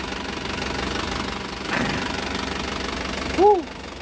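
Isuzu Elf NLR 55 BLX four-cylinder diesel engine idling steadily, heard close up in the open engine bay. The engine is warm, and the reviewer judges it sound, with no blow-by.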